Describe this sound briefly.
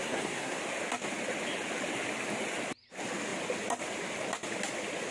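Steady rushing noise like a nearby stream.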